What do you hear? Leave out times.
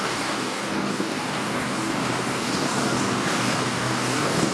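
Wind gusting on the microphone over choppy water lapping.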